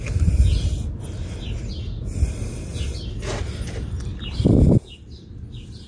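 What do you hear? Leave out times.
Scattered metal clinks and taps of hand tools against the alternator and its brackets.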